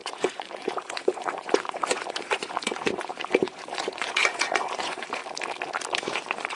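A metal spoon mashing boiled white yam in a pot of hot cooking water, with irregular sharp taps and scrapes against the metal pot over wet, bubbling liquid.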